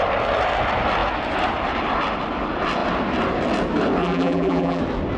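Eurofighter Typhoon's twin EJ200 turbofan engines heard as a steady jet rush from an aircraft in flight, swelling louder about three and a half seconds in.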